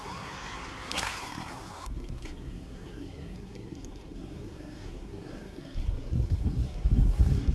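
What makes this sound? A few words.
motor hum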